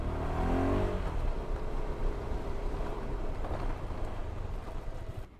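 KTM 390 motorcycle's single-cylinder engine running under way, with a rush of wind over it; the sound stops abruptly just before the end.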